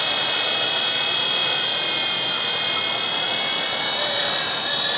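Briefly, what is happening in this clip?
WLToys V915 fixed-pitch RC helicopter in flight: the high whine of its Esky 370 electric motor and gears over the whirr of the rotor. The pitch rises and falls as the throttle changes.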